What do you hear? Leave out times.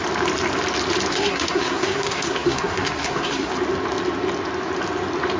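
Thick curry stew simmering and bubbling in a pan while a spatula stirs it, with small clicks and scrapes against the pan.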